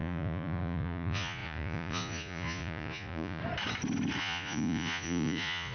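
Petrol chainsaw being pull-started: several quick yanks of the recoil starter rope turn the engine over in short bursts in the last two seconds, after some clinks and knocks of handling metal parts.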